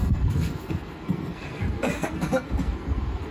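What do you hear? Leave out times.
Handling noise from a speaker cabinet being pulled out of its cardboard box.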